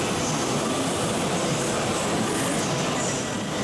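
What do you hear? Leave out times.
Aluminium-profile CNC machining center running with its Italian HSD 951 spindle: a steady mechanical noise with a faint whine in it.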